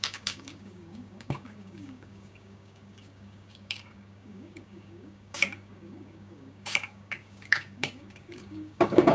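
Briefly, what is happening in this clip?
Small pump-spray bottle of colour being worked over a homemade gelatin printing plate.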